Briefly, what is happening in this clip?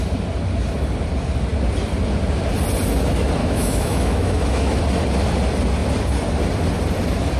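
Autorack freight cars of a Kansas City Southern train rolling past: a steady heavy rumble of steel wheels on the rails.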